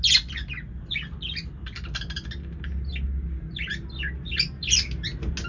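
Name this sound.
budgie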